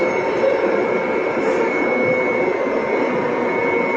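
Steady hum and rush of a subway station platform, with a thin high whine held at one pitch throughout.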